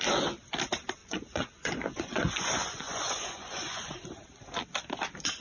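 Black bear's claws scraping and gripping tree bark as it climbs the trunk: a scratchy rustle at first, then a string of irregular sharp scratches and clicks.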